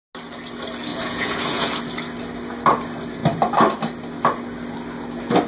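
Water from a kitchen faucet running and splashing into a stainless steel sink, with dishes knocking and clattering in the sink five or six times from about two and a half seconds in.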